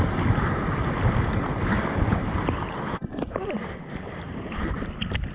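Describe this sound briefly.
Whitewater rushing around a surfboard, with wind buffeting the microphone.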